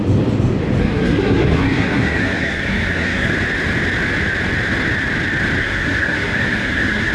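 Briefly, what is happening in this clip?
Container freight train rolling past, its wagon wheels clattering over the rail joints.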